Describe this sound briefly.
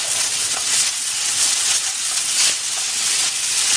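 Sliced onions sizzling in hot coconut oil in a frying pan as they are sautéed to soften, stirred with a wooden spoon.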